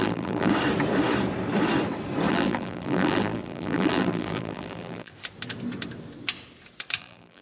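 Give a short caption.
The 1948 Chevy 3100's 216 inline-six is cranked over on the starter with the distributor cap off, turning over in an even rhythm without firing while the ignition points are checked.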